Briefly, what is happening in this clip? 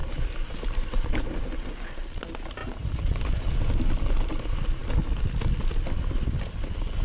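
Mountain bike descending a dirt forest trail: tyres rolling over dirt and roots with the bike rattling and scattered sharp knocks.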